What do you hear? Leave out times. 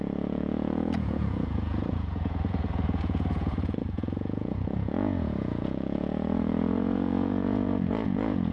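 Dirt bike engine being ridden on a rough trail, its revs rising and falling over and over as the throttle opens and closes, with frequent knocks and rattles.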